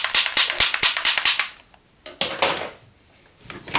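Plastic toy revolver clicking fast, about four clicks a second, as it is fired over and over; the clicking stops about one and a half seconds in. Plastic toy guns are then handled in a cardboard box, with a thump near the end.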